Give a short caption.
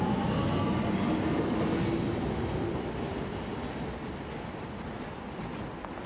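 MBTA Green Line light-rail train passing close and pulling away, with wheels rumbling on the rails and its traction inverters whining in tones that step up in pitch as it gathers speed.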